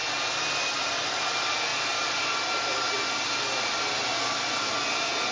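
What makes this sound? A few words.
machinery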